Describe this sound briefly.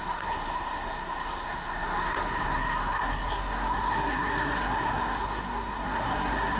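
Steady mechanical running with a constant high whine, typical of fire apparatus at a working fire scene.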